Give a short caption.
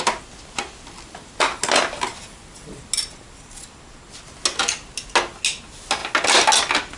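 Small hard toy pieces clicking and clattering as they are handled, in irregular clusters of sharp clicks and knocks.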